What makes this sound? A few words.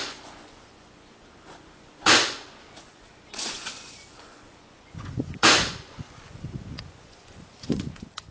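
gunshot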